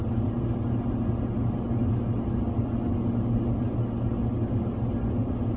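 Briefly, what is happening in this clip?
Car engine idling, a steady low hum heard from inside the cabin.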